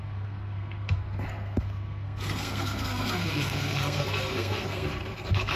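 Two faint knocks as a wooden railing board is handled, over a low steady hum. A broader background noise comes up about two and a half seconds in.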